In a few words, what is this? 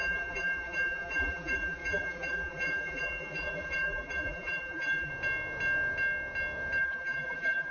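crossing bell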